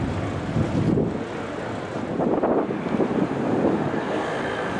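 Car engines and traffic on a city street, with wind buffeting the microphone; the traffic sound grows a little louder about halfway through.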